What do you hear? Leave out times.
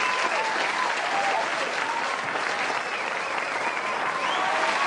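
Audience applauding, breaking out all at once and keeping a steady level, with high voices calling and cheering over the clapping.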